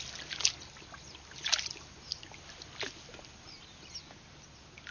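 Water splashing lightly around a small boat on a river, with several short splashes over a low steady background.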